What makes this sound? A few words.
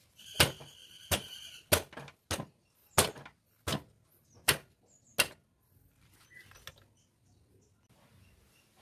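metal knocks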